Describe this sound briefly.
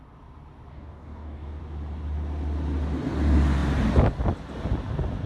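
A rail vehicle passing through a station at speed.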